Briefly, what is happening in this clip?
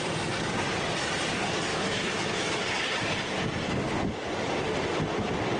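Victorian Railways R class 4-6-4 steam locomotive R711 passing at full speed.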